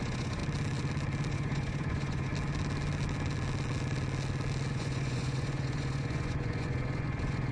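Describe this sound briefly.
Motorcycle engine running steadily on the move, its pitch shifting slightly a couple of times, over a constant rushing noise.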